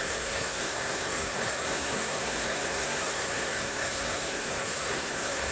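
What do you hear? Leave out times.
A homemade portable sawmill's engine running steadily, holding an even, unchanging note with no cut being made.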